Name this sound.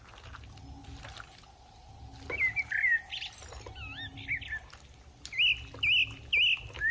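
bird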